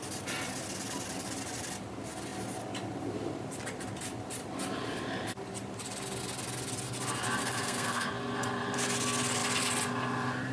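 Vine charcoal stick rubbing and scratching on sketchbook paper in faint, irregular strokes as dark shading is laid in.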